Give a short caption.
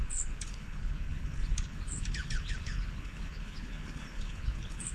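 Small songbirds at a feeder chirping, with short high chirps scattered throughout and several quick series of rapid repeated call notes, over a low background rumble.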